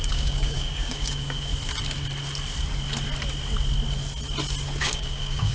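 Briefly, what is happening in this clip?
African elephants feeding in the dark: scattered snaps and rustles of branches and leaves, heard over a steady high-pitched drone and a low steady hum.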